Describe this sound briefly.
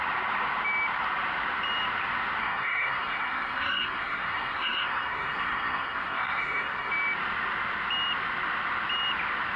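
Radio-controlled model tractor and excavator working.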